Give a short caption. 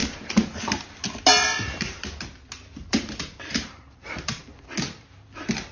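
Dog barking in a rapid string of short, sharp barks and yips.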